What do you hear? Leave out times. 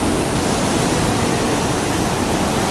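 Muddy floodwater rushing through the openings of a low concrete vented dam and churning below it: a steady, unbroken rush of turbulent water.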